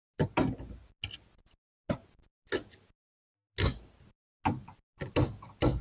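About a dozen sharp, irregular clicks and taps of a metal screwdriver probing under a CRT's rubber anode cap during discharge and then being pulled away. The loudest click comes about three and a half seconds in. No arc snaps were noticed during the discharge.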